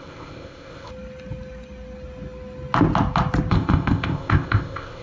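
A whisk knocking against the sides of a plastic mixing bowl while beating a wet batter: quiet for about three seconds, then a quick run of about a dozen sharp taps, roughly six a second, for about two seconds.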